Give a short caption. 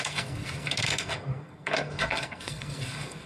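Hand ratchet wrench clicking in repeated quick runs as bolts are turned out.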